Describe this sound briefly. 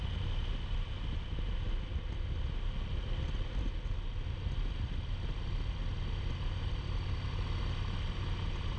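2008 Yamaha Roadliner's big air-cooled V-twin engine running steadily at cruising speed, mixed with wind and road noise. A thin steady high tone runs over it.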